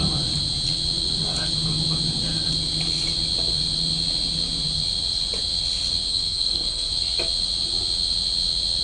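Steady, unbroken shrill of an insect chorus, like crickets. Under it, a low hum fades out about halfway through, and there are a few faint clicks.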